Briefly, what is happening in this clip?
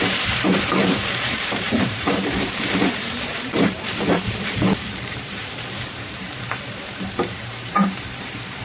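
Metal slotted spoon stirring and scraping roti strips and vegetables around a metal kadai, with oil sizzling under the food.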